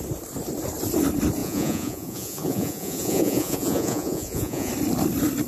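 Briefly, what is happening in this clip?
Snowboard riding through deep powder snow.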